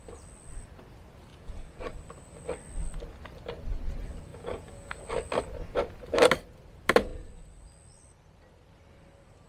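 Fencing wire and a metal hand tool clinking and rattling as the wire is worked at the post: a run of irregular sharp clicks and knocks, the loudest two about six and six and a half seconds in, stopping about seven and a half seconds in.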